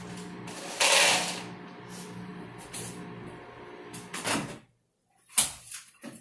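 Microwave oven running with a steady hum, with a brief loud rush of noise about half a second in. The hum stops about four and a half seconds in, followed by several short knocks and clicks.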